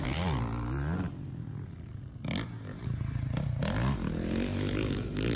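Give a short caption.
Motocross dirt bike engines revving hard around a dirt track. The pitch climbs and drops again and again as the throttle is opened and chopped over the jumps.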